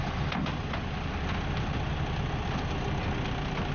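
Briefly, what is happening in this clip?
A machine's engine running steadily while the grain drill is moved onto the trailer deck, with a few knocks.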